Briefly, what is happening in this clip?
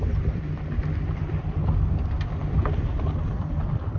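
Ford Mustang driving on a dirt road, heard from inside the car: a low road rumble and a steady engine hum, with wind buffeting the microphone and a few light ticks.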